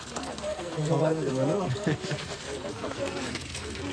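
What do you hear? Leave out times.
Water pouring from the spout of a hand-cranked flywheel well pump into a bucket, under people talking throughout.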